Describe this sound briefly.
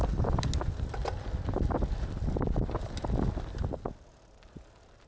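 Mountain bike riding fast over a rough dirt trail: wind rumbling on the microphone, with rapid knocks and rattles from the bike and the neck-hung camera jolting over bumps.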